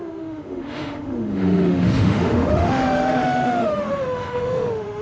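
FPV racing quadcopter's electric motors and propellers whining. The pitch sinks, then climbs sharply about two seconds in with a rush of air as the throttle goes up, and settles to a steady whine near the end.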